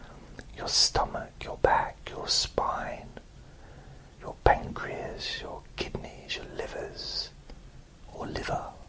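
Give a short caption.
A man whispering close to the microphone in short phrases with brief pauses, the s-sounds coming through as sharp hisses.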